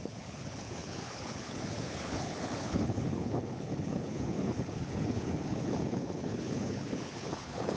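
Sea surf breaking and washing in foam over a sandy beach, a steady rushing wash, with wind rumbling on the phone's microphone.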